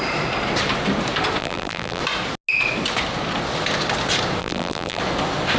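A large wooden buffet being tipped over and stood on its end, with scattered knocks and creaks of the wood over a steady rushing noise.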